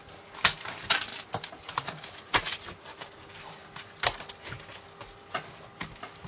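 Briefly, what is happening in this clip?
Foam-ball slime being squeezed and stretched by hand, giving irregular crackling clicks and pops.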